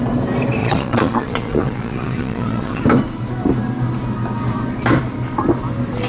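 Wiegand alpine coaster sled being hauled up the lift section on its steel track: a steady low hum of the lift drive with intermittent rattling clacks, the loudest about three and about five seconds in.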